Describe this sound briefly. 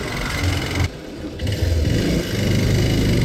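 Motorcycle engine running under way, with wind and road noise.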